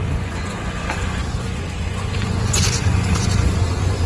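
Steady low rumble of a bicycle rolling over paving, with a few light clicks and rattles.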